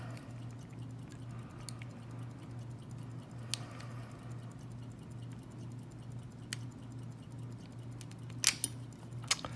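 Small metallic ticks and clicks of a hook pick and tension wrench working the pin stack inside a Master Lock lockout-tagout padlock's keyway, with a few sharper clicks, the loudest near the end.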